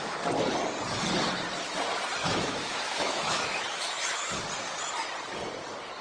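Radio-controlled cars racing on a carpet track, their motors whining up and down in pitch as they accelerate and slow, with scattered knocks from the cars.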